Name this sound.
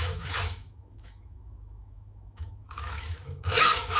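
hacksaw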